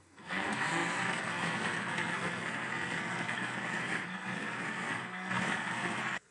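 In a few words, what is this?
mixer grinder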